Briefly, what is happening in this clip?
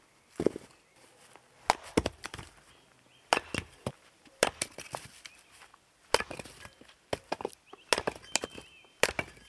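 Axe splitting firewood rounds.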